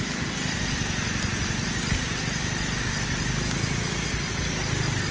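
Motorcycle engine running at low, steady revs with an even pulsing beat while the bike is ridden slowly over a muddy, rutted track.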